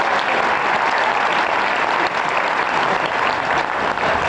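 Audience applauding steadily: dense, even hand-clapping.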